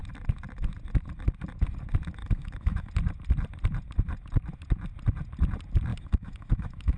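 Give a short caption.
An American Staffordshire Terrier running flat out with a camera harnessed to its back.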